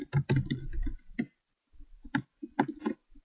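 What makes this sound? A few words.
computer mouse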